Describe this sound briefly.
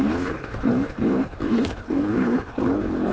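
KTM 250 two-stroke dirt bike engine revving up and down under throttle.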